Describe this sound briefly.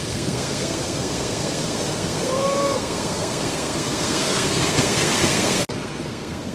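Ocean surf: waves breaking and washing in, a steady rushing noise with wind on the microphone.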